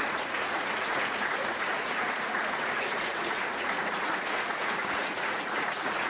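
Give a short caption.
Audience applauding steadily, without a break.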